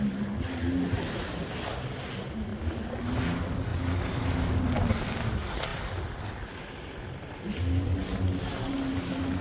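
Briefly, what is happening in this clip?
Jet ski engine running at speed over the sea.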